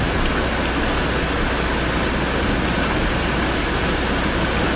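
Steady rain falling during a thunderstorm: an even, unbroken hiss of drops.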